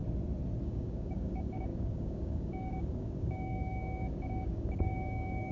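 Power Probe circuit tester's tone beeping in short broken bursts, then sounding steadily from about five seconds in, its signal that the probe tip is touching ground. A steady low rumble runs underneath.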